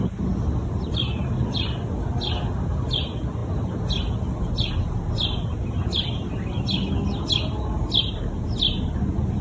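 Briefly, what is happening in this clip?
A bird calling over and over.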